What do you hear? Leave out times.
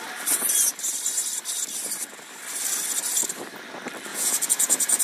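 Hand scraping or filing on the aluminium cylinder of a Yamaha RX135 two-stroke engine while its port is worked.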